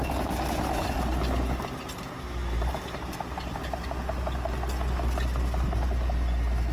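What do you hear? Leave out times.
Diesel engines of heavy earthmoving machinery running with a deep, steady rumble.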